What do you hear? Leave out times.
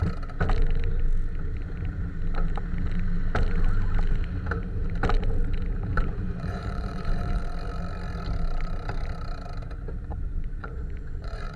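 Riding a bicycle through city traffic: wind rumble on the camera microphone mixed with the engines of jeepneys and cars running close by, with scattered clicks and rattles.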